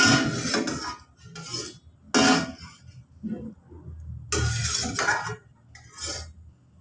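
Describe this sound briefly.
Steel spoon scraping and clinking against the inside of a stainless steel pot as boiled carrot pieces are scooped out.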